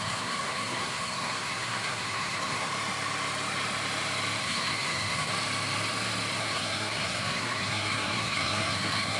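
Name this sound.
motorcycle engine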